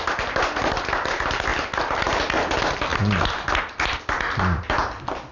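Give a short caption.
Hands clapping.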